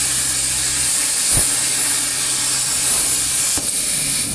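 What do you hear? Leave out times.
Plasma cutting torch on a CNC plasma table cutting through metal plate: a loud, steady hiss from the arc and its air jet.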